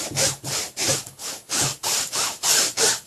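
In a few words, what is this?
paintbrush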